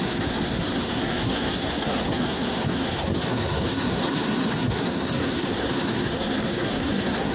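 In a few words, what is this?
vehicle horn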